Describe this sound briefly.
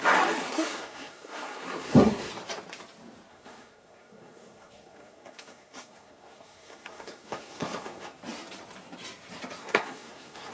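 Cardboard packaging and small plastic parts being handled: irregular rustling, scraping and tapping in short bursts.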